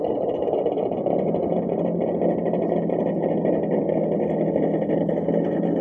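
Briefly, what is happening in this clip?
Electric motor and gearbox of a scale RC crawler whirring steadily, growing louder as the model drives through the puddle toward the camera.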